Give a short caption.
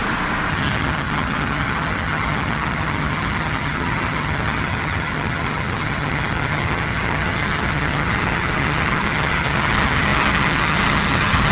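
Diesel engines of a convoy of garbage trucks pulling out onto a road, blended with steady city traffic noise.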